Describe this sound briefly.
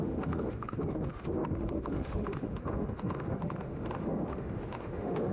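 Hooves of several horses clip-clopping on a paved path as they are ridden along in a group.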